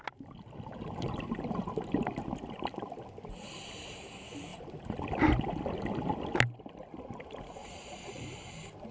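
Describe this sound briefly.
A scuba diver breathing through a regulator underwater.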